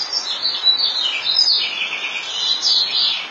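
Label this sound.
bird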